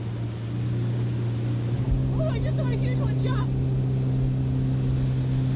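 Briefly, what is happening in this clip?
Outboard motor driving a small boat upriver, running steadily with a low hum.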